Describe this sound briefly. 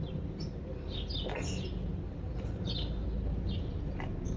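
Wild birds chirping.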